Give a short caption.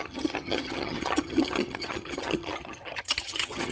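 Close-miked eating: a person chewing and crunching food in quick, irregular bites.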